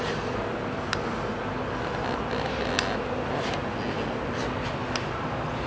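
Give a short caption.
Steady indoor room noise with a faint ventilation-like hum, broken by a few small scattered clicks and rustles of handling and movement.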